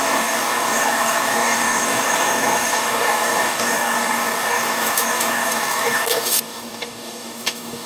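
Small screws being driven by hand with a small screwdriver into the brass-faced wooden stock of a carpenter's square, with a few light clicks of metal on metal and wood. A steady background hum runs beneath and drops away about six and a half seconds in.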